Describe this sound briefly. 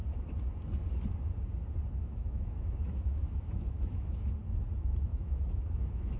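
Steady low rumble of a car being driven, engine and tyre noise running evenly without any sudden events.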